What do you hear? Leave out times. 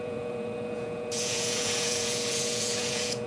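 Steel shear tip ground against the spinning disc of a Scimech Flathone sharpening machine in three short passes, over the steady hum of the machine's motor. The tip is being shortened and rounded off so that the blade tips meet.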